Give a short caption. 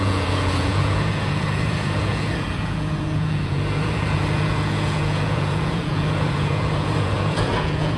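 Heavy diesel engine of demolition plant running steadily.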